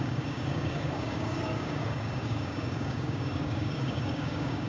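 Steady low rumble of background noise, even in level throughout, with faint steady high-pitched tones above it.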